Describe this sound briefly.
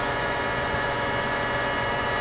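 John Deere 8R 370 tractor's diesel engine idling steadily, a hum made of several held tones with a higher whine over it.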